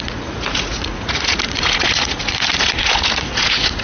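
Crinkling and rustling of paper or plastic packaging being handled, a quick irregular run of small rustles and clicks that is busiest in the middle.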